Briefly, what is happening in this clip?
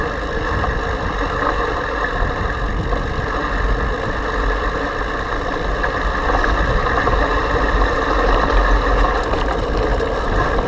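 Wind rushing over an action camera's microphone and mountain bike tyres rolling on a dirt fire road, a steady rumbling noise.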